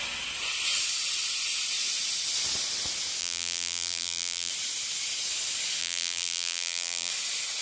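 Compressed air blasting out of an opened drain-leg valve on a compressed-air system, a loud steady hiss that starts suddenly just after the start. It blows dry, with no water coming out, a sign that the aftercooler and dryer are removing the moisture.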